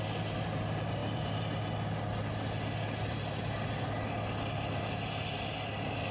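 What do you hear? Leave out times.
Diesel engine of an International Harvester TD40-B crawler bulldozer running steadily under load as it tracks through a shallow river and pushes gravel with its blade. A constant low hum carries through.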